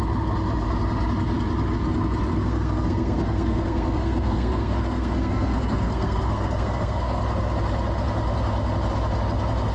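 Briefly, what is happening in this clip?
A dirt super late model's V8 idling steadily at close range.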